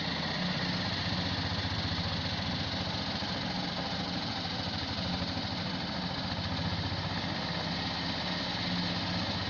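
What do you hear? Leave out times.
Walk-behind concrete cutter running steadily: the low, even chug of its single-cylinder diesel engine under the continuous high grinding hiss of its blade cutting into wet concrete.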